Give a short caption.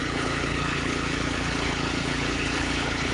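Kohler Command engine of a Scotts by John Deere lawn tractor running steadily under way, its note holding an even pitch and level.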